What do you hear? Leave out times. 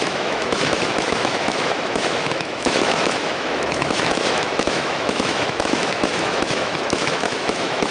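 Professional aerial fireworks: a dense, continuous crackle of many sharp pops and bangs from bursting shells.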